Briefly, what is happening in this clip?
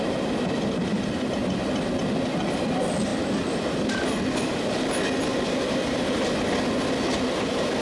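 Train running on the rails, heard from the window of a moving Cravens coach: steady wheel and running noise throughout.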